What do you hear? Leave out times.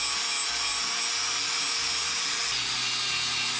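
Corded angle grinder running at speed against the star-shaped stub shaft on the bottom of a Husqvarna YTH21K42 mower deck spindle, grinding it down flush with the blade: a steady high whine with a rough grinding noise.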